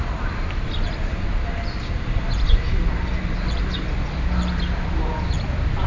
左營區埤東里, Kaohsiung City - Sitting in front of the square
Sitting in front of the square, Birdsong sound, Hot weather, Tourist area, Traffic Sound
Kaohsiung City, Taiwan, 15 May, 11:16